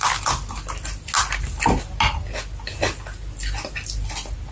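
Close-miked eating sounds: chewing and mouth smacks from a person eating fried milkfish and rice by hand, heard as a series of short sharp clicks at irregular intervals, the loudest about one and a half seconds in.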